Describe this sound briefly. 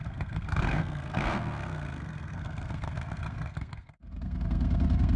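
Harley-Davidson Twin Cam 45-degree V-twin running at a lumpy idle.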